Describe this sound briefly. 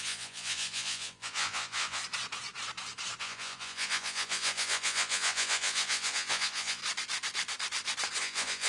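Hand sanding: the weathered wooden sickle handle rubbed in rapid back-and-forth strokes against sandpaper clamped in a bench vise.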